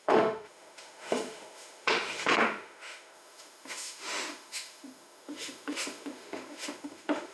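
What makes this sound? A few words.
plywood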